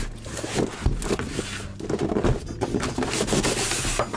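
Cardboard box flaps and packaging rubbing, scraping and rustling as the contents are pulled out of a shipping box, with a few knocks against the desk.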